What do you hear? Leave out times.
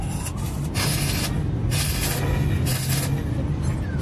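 Stick (arc) welding on a steel muffler: the arc crackles and hisses in repeated short bursts as the rod is struck and run along the joint, over a steady low hum.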